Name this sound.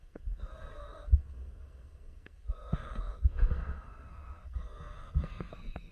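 breathing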